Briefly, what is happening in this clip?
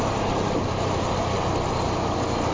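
Go-kart's single-cylinder engine running steadily at speed, heard up close from the driver's seat, its pitch drifting slightly as the throttle changes.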